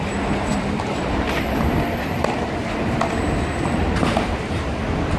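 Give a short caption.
Tennis ball struck by junior players' rackets during a rally on a clay court.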